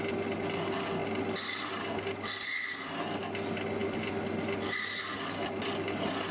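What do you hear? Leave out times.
Wood lathe running with a steady motor hum while a hand tool or abrasive is held against the inside of a spinning wooden bowl, giving a continuous dry scraping rasp.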